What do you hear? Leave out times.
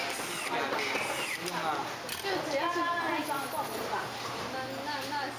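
People talking, with a few light clicks and knocks in between.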